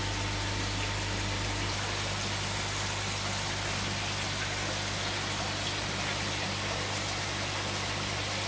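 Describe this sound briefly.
Aquarium aeration and filtration: a steady rush and bubbling of water over a low, steady pump hum.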